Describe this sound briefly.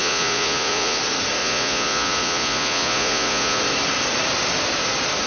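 Steinadler masonry saw cutting through a fossil rudist rock sample.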